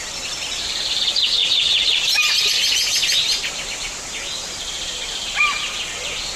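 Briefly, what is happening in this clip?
Outdoor ambience of birds calling and chirping.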